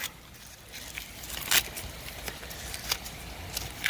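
Dry lower leaves being peeled and torn off the base of a pineapple slip: a few scattered crackles and snaps, the sharpest a little before the middle, over a faint rustle.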